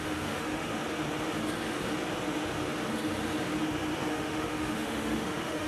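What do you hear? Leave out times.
Drill press running a straight cutter bit that mills a slot in an MDF table-saw insert as the board is pushed along under it; a steady machine hum with cutting noise.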